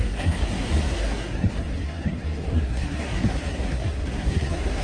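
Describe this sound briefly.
Heavy rain pattering on a moving car's roof and windshield, heard from inside the cabin as many small ticks over a steady low rumble of road and tyre noise on the wet highway.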